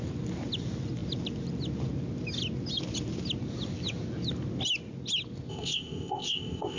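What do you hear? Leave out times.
Baby chicks peeping.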